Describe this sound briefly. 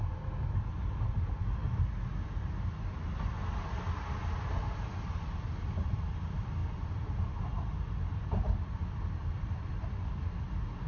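Road noise inside a moving car's cabin: a steady low rumble of tyres and engine while driving at a steady speed.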